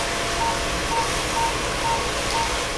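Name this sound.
patient monitor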